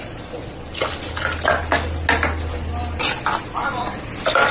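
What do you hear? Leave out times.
Stainless-steel tumbler and cup clinking faintly as hot milk is poured back and forth between them to cool it; a dozen or so light, scattered taps.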